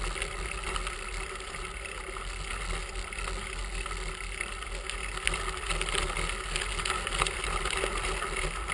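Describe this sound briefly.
A bicycle rolling along a gravel path, recorded from a handlebar-mounted camera: a steady rumble of wind on the microphone and tyre noise, with scattered rattles and clicks from the bike.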